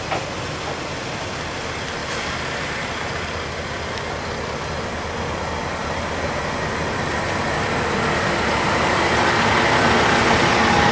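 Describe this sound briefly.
Shigaraki Kohgen Railway SKR300-type diesel railcar approaching along the platform and drawing alongside.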